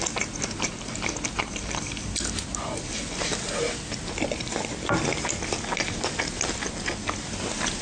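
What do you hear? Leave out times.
A person chewing mouthfuls of canned sweet corn: many small wet mouth clicks.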